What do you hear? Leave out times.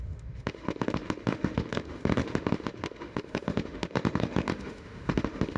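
Fireworks display: repeated sharp bangs of shells bursting and launching, in clusters, over a low rumble.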